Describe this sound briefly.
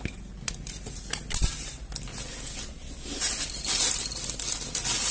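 A few sharp knocks and clicks as a phone is set down on a tiled floor.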